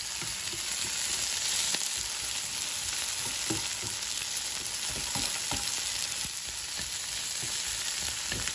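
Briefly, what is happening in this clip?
Sliced scallions and red and shishito peppers sizzling in a hot oiled pan as they are stirred, with light clicks of the utensil.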